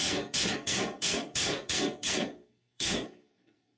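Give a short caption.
Ball-peen hammer striking the stem of an engine intake valve used as a driver, tapping a new extension housing bushing into its bore in a Chrysler 46RE transmission's extension housing.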